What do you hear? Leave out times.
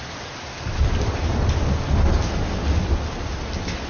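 A steady even hiss.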